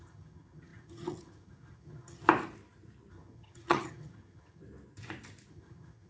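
Kitchen knife slicing a ham and knocking down onto the cutting board, a handful of separate knocks. The two loudest come about two and three and a half seconds in.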